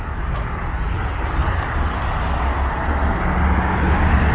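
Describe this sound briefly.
Road traffic.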